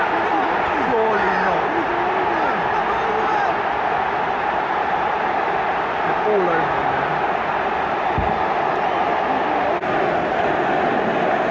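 Large football stadium crowd reacting to a goal: a steady roar of many voices with individual shouts rising and falling through it.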